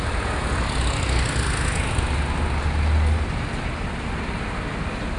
Yuzhu 3rd St., Xinxing Dist. - Shopping district
walking in the Shopping district, Traffic Sound
Kaohsiung City, Taiwan, 15 May 2014, 19:54